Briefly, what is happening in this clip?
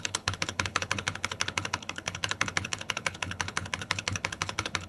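A key on a mechanical keyboard pressed over and over.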